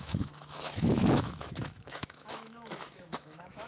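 Dry fallen leaves crunching and rustling underfoot, mixed with rubbing and knocking from a phone being handled, in irregular crackly bursts that are loudest about a second in.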